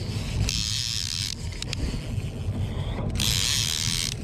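Okuma Convector CV 30D line-counter trolling reel whirring as its handle is cranked in two spurts of about a second each, working against a heavy salmon that is barely giving line. Under it, the steady low rumble of the boat running.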